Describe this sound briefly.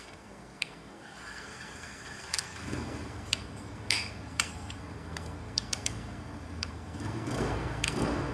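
Hand tools and metal parts working on a Sea-Doo Spark engine during its rebuild: scattered sharp metal clicks and clinks, with two longer stretches of rapid rattling, over a steady low hum.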